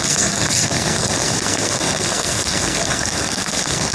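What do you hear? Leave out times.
A sharp knife blade shaving hair off a forearm: a faint crackle with scattered tiny clicks as the hairs are cut, the sign of an edge keen enough to shave.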